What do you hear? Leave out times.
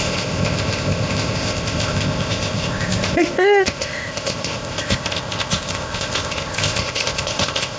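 Horse cantering on a wet, muddy arena, its hoofbeats coming as a run of dull, irregular knocks.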